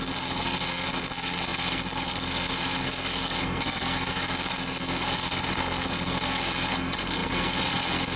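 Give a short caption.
Stick (SMAW) welding arc crackling and hissing steadily as a bead is run on the heavy steel of an excavator bucket ear.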